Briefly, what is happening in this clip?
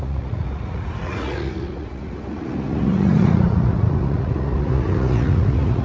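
Motor scooter engines and street traffic: a steady rumble.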